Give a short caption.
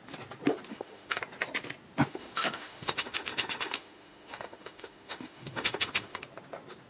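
Small metal clicks, taps and scrapes of a hex key and brake parts as the cable is fitted and clamped on a mountain bike's front V-brake.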